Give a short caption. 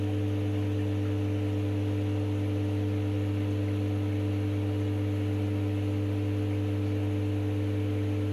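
Steady electric hum of an aquarium pump: a constant low buzz with a few fainter higher overtones, unchanging throughout.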